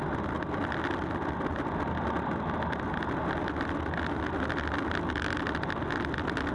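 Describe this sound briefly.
Street luge wheels rolling fast on asphalt with rushing wind, a steady loud rolling noise that doesn't let up.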